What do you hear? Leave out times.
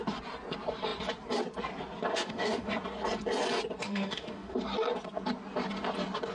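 A person slurping instant noodles and chewing them wetly, with many short irregular mouth smacks and clicks, close to a clip-on microphone.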